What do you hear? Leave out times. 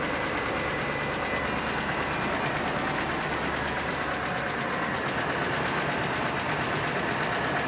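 2018 Ford F-150's engine idling steadily with the hood open, with a tapping noise from the engine. This tap is the fault the truck was sold cheap at auction for.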